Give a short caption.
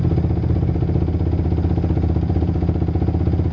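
Single-cylinder Suzuki Moto 450 supermono race bike engine running steadily.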